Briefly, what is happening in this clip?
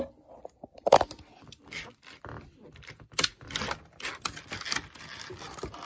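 Clear plastic packaging film crinkling and a thin plastic tray clicking and scraping under the fingers, in irregular bursts of crackles and taps.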